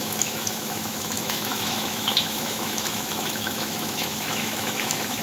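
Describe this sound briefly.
Breaded risoles deep-frying in hot oil in a wok.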